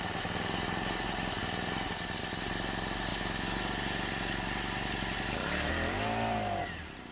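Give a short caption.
Four-stroke brush cutter engine test-running after a rocker arm replacement.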